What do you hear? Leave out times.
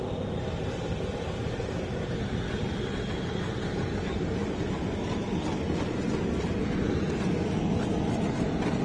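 Hose-fed gas blowtorch burning with a steady rushing noise as its flame is played over the idol's base.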